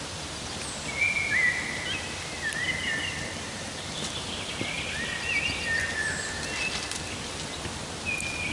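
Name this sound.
bird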